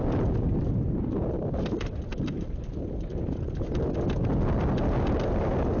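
Wind buffeting the microphone of a camera on a mountain bike riding fast down a gravel descent. Through the middle comes a run of sharp clattering knocks as the bike rattles over loose stones and rough ground.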